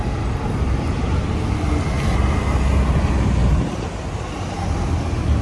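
Outdoor background noise: a low, fluctuating rumble with no distinct events.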